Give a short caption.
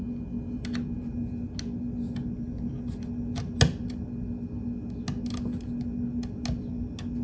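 Scattered light clicks and taps of a thin metal drive caddy and small laptop parts being handled and fitted by hand, over a steady low hum.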